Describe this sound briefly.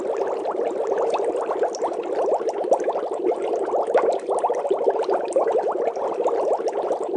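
Water bubbling steadily: a dense, unbroken stream of small bubble pops.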